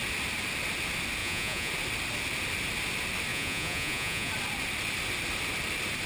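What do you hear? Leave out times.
Steady rush of a forest stream running over rocks, an even unbroken hiss of water.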